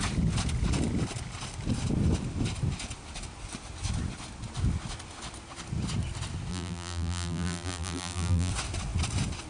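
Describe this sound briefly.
A horse's hoofbeats on a sand arena as it circles at a trot and canter on a long line, over a low, uneven rumble that comes and goes in surges.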